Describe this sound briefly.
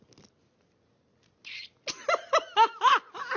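A woman laughing.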